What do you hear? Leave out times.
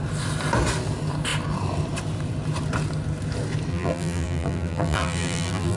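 Wooden spatula stirring and folding thick mor kali (rice and sour-curd dough) in a stainless steel pot, with scattered soft scrapes and knocks against the pot. A low steady hum runs underneath.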